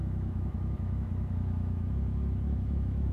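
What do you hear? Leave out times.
Motorcycle engine running at a steady speed while being ridden, a low steady rumble with road and wind noise.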